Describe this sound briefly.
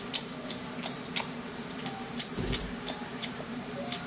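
Wet sucking and smacking at a whole octopus head, with many irregular sharp mouth clicks, over a faint steady low hum.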